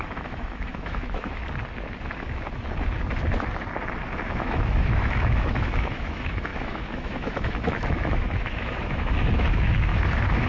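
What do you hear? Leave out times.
Wind buffeting a camera microphone on a moving mountain bike, over the rolling noise of the bike on the trail.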